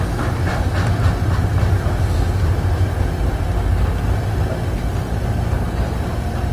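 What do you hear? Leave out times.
Loaded or empty coal hopper cars of a freight train rolling past with a steady low rumble.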